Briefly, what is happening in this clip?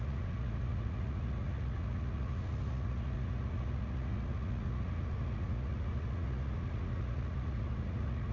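Perkins diesel engine of a 20 kW silent generator set running steadily at constant speed, a low even hum with no change in pitch or level. It is running with no electrical load on it yet.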